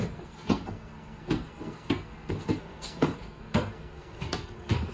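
Footsteps on the floor of a moving double-decker bus, about two knocks a second, over the steady low hum of the bus's engine.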